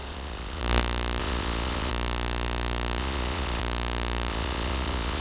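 Steady electrical hum and hiss, with a click about half a second in after which it gets a little louder. No game or crowd sound is heard.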